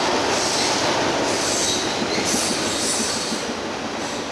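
Freight train rolling past with its wheels squealing against the rails, the rumble steadily fading as it moves away.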